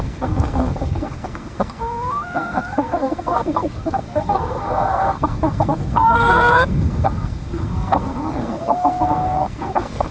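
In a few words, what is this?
chicken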